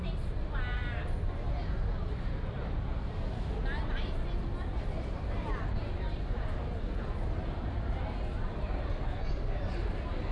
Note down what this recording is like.
Agricultural products market, Traffic sound